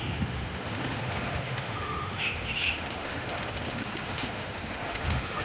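A flock of domestic pigeons cooing, with a few short high chirps around the middle and a handful of sharp clicks a little after.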